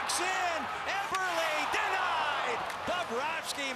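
Excited play-by-play commentary over a steady crowd murmur in a hockey arena, with a few sharp knocks of stick, puck or boards during a breakaway.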